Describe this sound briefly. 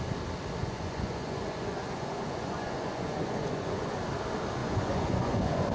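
Steady highway traffic noise.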